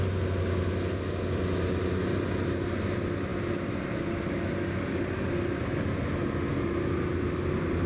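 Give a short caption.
Large diesel farm tractors (Fendt Vario and a Challenger MT 765 tracked tractor) running steadily under load as they pull earth scrapers and a levelling box through loose soil: a deep, even engine drone.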